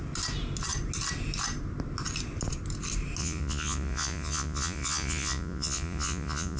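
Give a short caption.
A spoon scraping and tapping against a small glass bowl as turmeric powder is knocked out of it.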